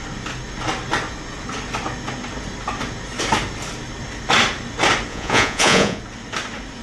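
Kitchen cupboard and items on it being handled: scattered light knocks and clicks, then four louder knocks in quick succession about four seconds in.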